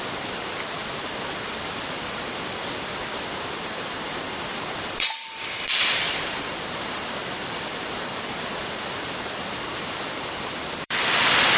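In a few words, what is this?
air rifle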